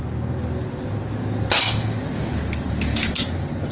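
A single moderated shot from an Artemis air pistol about two seconds in, a sharp crack. It is followed a second or so later by a few lighter mechanical clicks as the pistol is handled.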